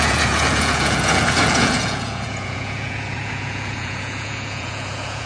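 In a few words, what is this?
tractor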